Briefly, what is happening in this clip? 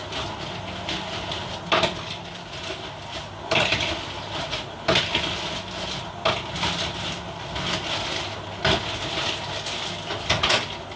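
Kitchen clatter.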